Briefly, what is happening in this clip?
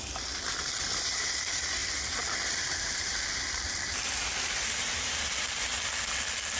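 Chicken and vegetables sizzling as they fry in a pan on a portable gas stove.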